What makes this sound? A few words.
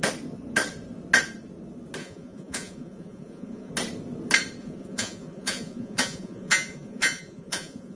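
hammer on anvil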